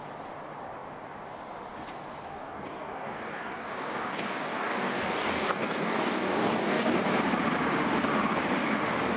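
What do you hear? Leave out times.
A diesel multiple-unit passenger train passes at speed.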